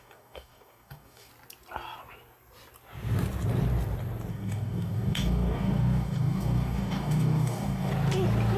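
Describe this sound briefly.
Close-miked chewing and biting of crisp fried okoy (shrimp and carrot fritters), a quiet run of many small crunches and mouth clicks.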